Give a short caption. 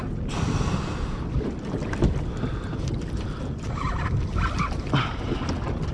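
Wind buffeting the microphone with water sloshing against the kayak's hull at sea, and a few light knocks.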